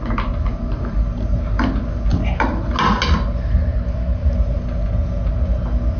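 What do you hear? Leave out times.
Long metal tire levers clicking and knocking against an electric scooter's hub-motor rim and against each other as a solid rubber tire is pried onto it: a handful of sharp clicks.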